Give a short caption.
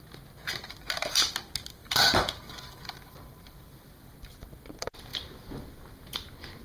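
Nerf Nite Finder spring-powered pistol being loaded, primed and fired.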